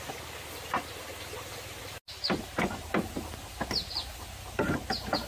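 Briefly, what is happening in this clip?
Scattered sharp knocks and taps of bamboo poles and hand tools being handled, with short high bird chirps and chickens clucking in the background.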